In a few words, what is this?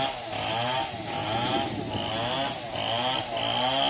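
engine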